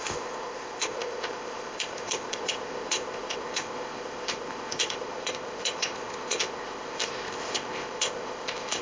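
LDG automatic antenna tuner's relays clicking irregularly, about twenty sharp clicks, as it is stepped by hand through its settings to find a better match. A faint steady tone runs underneath.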